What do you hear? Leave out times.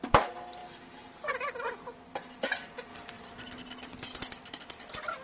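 Stainless steel sieve frame and screen mesh being handled while the mesh is fitted.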